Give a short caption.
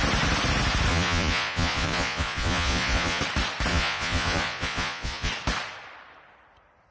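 A bundle of Korsar firecrackers with added gunpowder going off in rapid, overlapping bangs over a continuous crackling hiss.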